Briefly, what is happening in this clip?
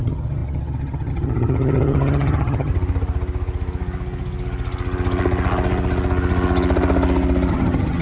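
A low-flying aircraft passing overhead.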